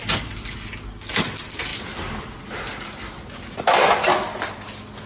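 A few light clicks and knocks, then an apartment front door's latch and handle clacking loudly as the door is opened about three and a half seconds in.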